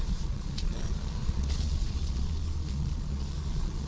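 Steady low rumble of a car driving on a dirt road, heard from inside the cabin: engine and tyre noise, with a couple of faint knocks from the car body.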